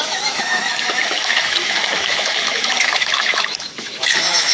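Water trickling and splashing close by, with a few sharp clicks, and a short loud splash a little after four seconds.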